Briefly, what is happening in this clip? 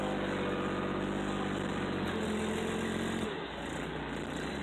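Diesel engine of a Komatsu hydraulic excavator running steadily while it works a debris pile, its pitch rising briefly a couple of times.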